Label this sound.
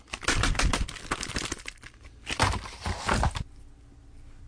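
plastic packaging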